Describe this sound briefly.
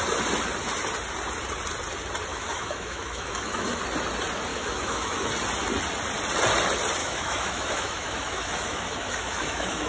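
Sea water washing among boulders on a rocky shore, a steady rushing with small swells of surge.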